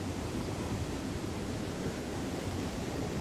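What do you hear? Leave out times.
Steady, even rushing of running water, with no breaks or changes.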